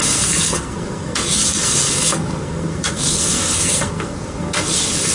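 Hand-held oiled 3,000-grit whetstone stroked along the steel edge of a shashka saber: a hissing scrape of stone on steel, about four strokes of roughly a second each with short pauses between.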